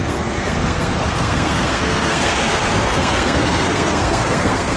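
Steady rush and splash of creek water pushed aside by a Toyota 4Runner fording a shallow creek.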